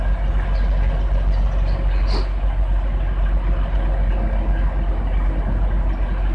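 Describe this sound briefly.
Heavy truck diesel engine running steadily and loud, driving the hydraulics of the truck-mounted crane lifting a steel silo.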